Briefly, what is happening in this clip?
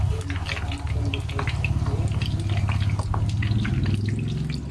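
Vegetable lumpia shallow-frying in hot oil in a pan: a steady crackling sizzle.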